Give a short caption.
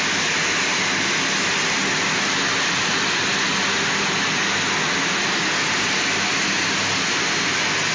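Automatic wet blasting machine running: a loud, steady hiss of its blast nozzles spraying a water-and-abrasive slurry inside the cabinet, over a steady low hum.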